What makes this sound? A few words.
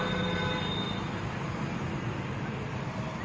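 traffic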